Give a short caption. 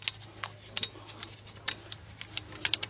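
Irregular light clicks and taps of hand tools on metal at the dusty rear drum brake being cleaned, over a steady low hum.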